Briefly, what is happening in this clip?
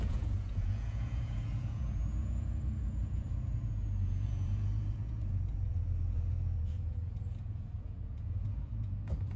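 Double-decker bus heard from inside on the upper deck: the engine and drivetrain rumble steadily.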